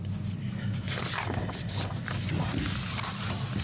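Sheets of paper being handled and shuffled on a desk, with light rustles and small knocks over a steady low hum.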